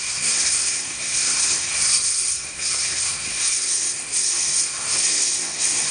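Miniature live-steam locomotives standing with steam up, hissing steadily with a pulsing beat about every two-thirds of a second and a thin, steady high tone running under it.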